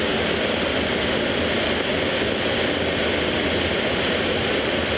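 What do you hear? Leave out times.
BAC Jet Provost's Viper turbojet and the rush of air over the canopy, heard inside the cockpit as a loud, unbroken noise in flight.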